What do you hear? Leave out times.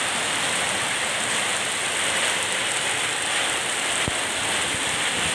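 Heavy rain pouring down onto a flooded street, a dense, steady hiss.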